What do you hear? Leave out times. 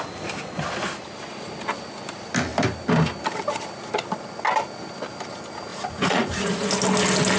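Cloth rubbing and small knocks as a stainless steel sink's faucet and pump soap dispenser are wiped down.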